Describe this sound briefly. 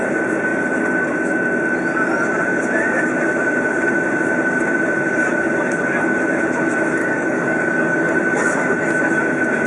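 Boeing 737's CFM56 jet engines at taxi power, heard inside the cabin over the wing: a steady rumble with a constant high whine.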